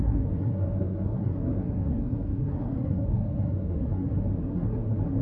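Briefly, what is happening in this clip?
Mercedes-Benz O530 Citaro city bus running under way, its engine and drivetrain heard from the passenger cabin.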